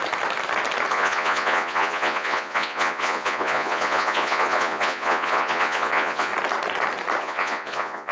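Applause: many people clapping together, dying away near the end.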